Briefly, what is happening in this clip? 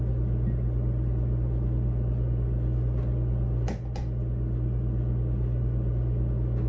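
A steady low hum with several even tones, like a running appliance or electrical hum, unchanged throughout. A few faint clicks and taps from a plastic measuring cup against a squeeze bottle sound over it.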